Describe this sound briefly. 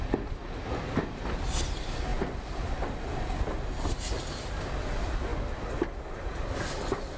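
Railway passenger coach running along the track: a steady low rumble from the wheels, with irregular clicks and knocks as they pass over rail joints.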